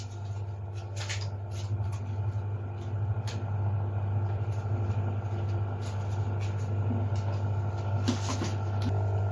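Wall-mounted exhaust fan running with a steady low hum. Several short clicks and rustles come from gloved hands handling multimeter test leads, a little after the start, around the middle and near the end.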